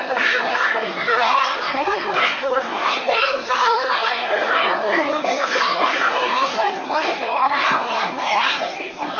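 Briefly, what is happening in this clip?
Many children's voices talking over one another, a continuous din of overlapping high-pitched chatter.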